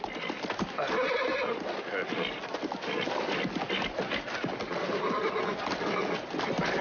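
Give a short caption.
A horse whinnying again and again and stamping its hooves as it rears and fights against a rope.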